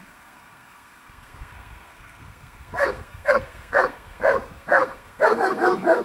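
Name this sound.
dog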